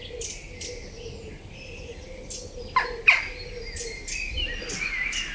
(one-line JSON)
{"title": "Mont-Saint-Guibert, Belgique - Peaceful morning", "date": "2016-03-19 06:05:00", "description": "Early in the morning, a peaceful day begins in Belgium. Birds are singing in the nearby forest.", "latitude": "50.64", "longitude": "4.61", "altitude": "116", "timezone": "Europe/Brussels"}